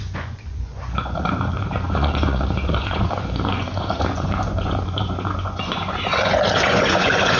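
Water in a glass beaker bong bubbling as smoke is drawn through it, soft and steady at first, then louder and faster from about six seconds in. It stops suddenly near the end.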